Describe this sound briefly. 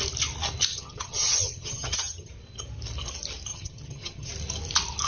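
Close-miked wet slurping and chewing of Indomie goreng fried instant noodles.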